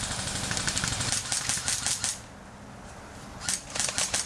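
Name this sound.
airsoft gun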